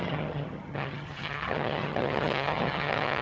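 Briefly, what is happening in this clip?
Fireworks going off: repeated bangs from bursting shells and crackling, with their rumble overlapping.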